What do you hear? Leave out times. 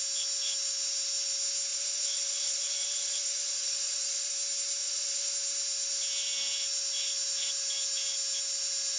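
Power engraving machine running steadily with a constant hum and high whine, while its handpiece cuts into the coin's metal in repeated spurts of rapid ticking that start and stop throughout.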